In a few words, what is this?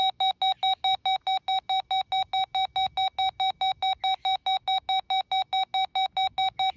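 weather radio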